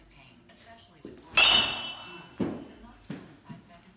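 A baseball bat striking a ball in a batting cage: one sharp, loud crack with a brief ringing tone, about one and a half seconds in, followed by a few softer thumps.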